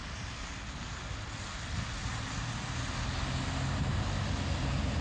Soundscapes > Urban
A bus passing the recorder in a roundabout. The sound of the bus engine can be heard along with sound of rain. Recorded on a Samsung Galaxy A54 5G. The recording was made during a windy and rainy afternoon in Tampere.
passing, bus, rain